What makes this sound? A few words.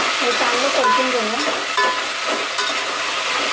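frying food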